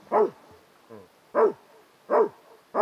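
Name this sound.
dog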